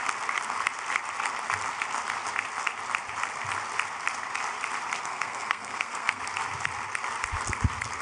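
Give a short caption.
A large audience applauding steadily for about half a minute.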